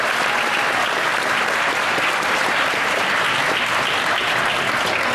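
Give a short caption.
Audience applauding.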